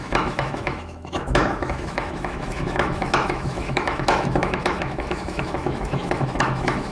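Ceramic pestle grinding a clove with a little olive oil against the inside of a ceramic mortar: repeated irregular scraping and rubbing strokes with light knocks of ceramic on ceramic.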